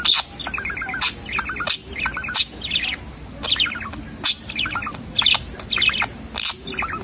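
Male budgerigar warbling: a fast, continuous chatter of short chirps, broken about once a second by loud, sharp, high chirps.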